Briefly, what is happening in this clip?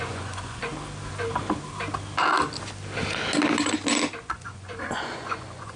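Small metal tools and brass fittings of a model steam engine clinking and clattering on the workbench as it is taken apart.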